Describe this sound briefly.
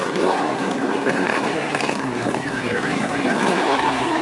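Several motorcycles riding slowly past in procession, engines running.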